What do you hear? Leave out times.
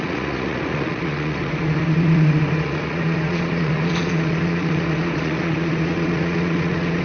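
A crane's engine running steadily at constant speed while it holds and lowers a heavy load.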